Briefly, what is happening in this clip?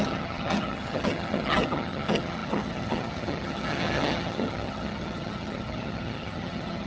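Engine of heavy construction machinery running steadily, with short knocks and clanks scattered throughout.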